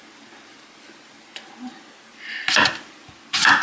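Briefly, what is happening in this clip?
Kitchen knife slicing a cucumber on a wooden cutting board: sharp knocks of the blade hitting the board, first spaced out.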